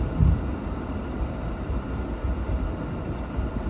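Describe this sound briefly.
In-cabin sound of a 1989 Mercedes-Benz 560 SEL's V8.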